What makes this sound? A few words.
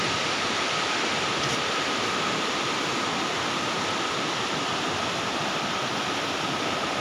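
river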